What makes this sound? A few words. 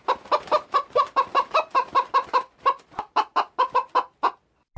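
tiger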